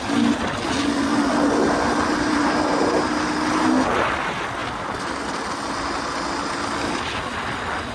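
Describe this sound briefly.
2023 KTM 300 EXC single-cylinder two-stroke engine being ridden on a dirt track.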